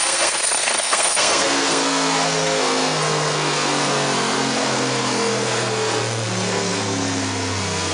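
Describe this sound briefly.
Twin-turbo Buick Grand National engine under a dyno pull. It runs at part revs.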